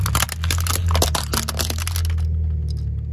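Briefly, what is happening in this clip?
Car engine rumbling low beside the tyre as the wheel rolls over objects, with several sharp cracks and a stretch of crunching and crackling as plastic toys and food are crushed under it.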